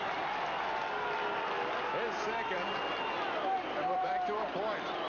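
Large stadium crowd of Australian rules football fans cheering and shouting over a goal just kicked, many voices at once with some whistling.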